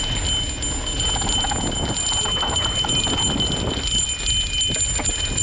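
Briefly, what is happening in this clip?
Mountain bike descending a rough dirt singletrack at speed: wind rumbling on the microphone, with the bike's chain and frame rattling and clicking over the bumps and a steady high whine underneath.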